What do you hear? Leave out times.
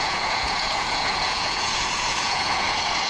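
Steady rushing of a bicycle being ridden off-road, with wind on the microphone and the tyres on the dirt track.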